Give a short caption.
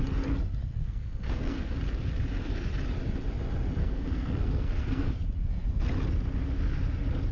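Mountain bike descending a dirt trail at speed: wind buffeting the action-camera microphone over tyre and trail rumble, with a steady low hum.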